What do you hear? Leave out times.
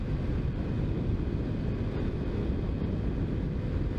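Motorcycle running at a steady cruising speed, its engine note holding even, with wind rushing over the on-board camera's microphone.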